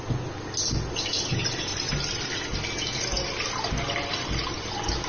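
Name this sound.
pouring water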